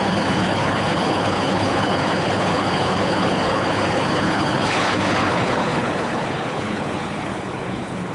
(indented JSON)
{
  "title": "Gare de Toulouse Matabiau, Boulevard Pierre Semard, Toulouse, France - Loud Buzz railway station",
  "date": "2021-04-17 10:00:00",
  "description": "Loud Buzz railway station",
  "latitude": "43.61",
  "longitude": "1.45",
  "altitude": "147",
  "timezone": "Europe/Paris"
}